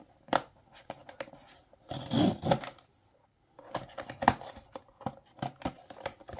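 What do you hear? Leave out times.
Hands opening a small cardboard blind box and handling its plastic inner bag: crinkling and tearing in several bursts.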